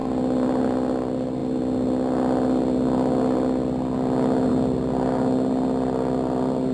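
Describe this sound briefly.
Biplane aircraft engines droning steadily at one unchanging pitch.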